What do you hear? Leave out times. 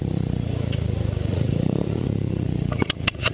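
Steady low drone of motorcycle engines running in the speedway pits.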